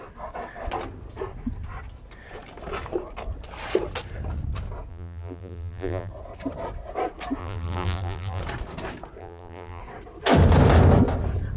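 Cane Corso and German Shepherd play-fighting at close range: panting, short whimpers and mouthing noises, with scattered clicks and rattles. A loud burst of rustling handling noise about ten and a half seconds in is the loudest sound.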